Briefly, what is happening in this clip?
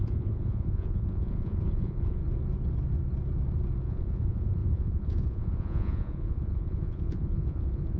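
Chenglong concrete mixer truck's diesel engine and drivetrain heard from inside the cab while driving, a steady heavy low rumble.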